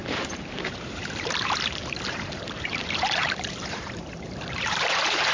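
Small waves lapping and washing over pebbles at the shoreline, with one louder wash near the end.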